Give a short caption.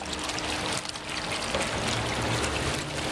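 Water from a glazed ceramic urn fountain running over its rim and trickling and splashing steadily, with a faint low hum underneath.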